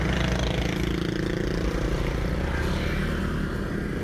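Motor vehicle engine running steadily while on the move, a low hum with rushing road and wind noise over it.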